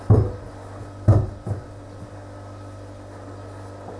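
Two dull knocks about a second apart, then a fainter third, as hands rub margarine into flour and press the dough together in a glass mixing bowl on the worktop. Behind them is a faint steady hum.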